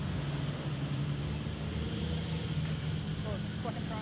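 Road traffic at an intersection: a car engine's steady low drone that holds one pitch, over the noise of passing vehicles.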